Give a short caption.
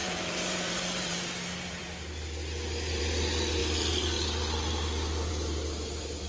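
Road traffic at close range.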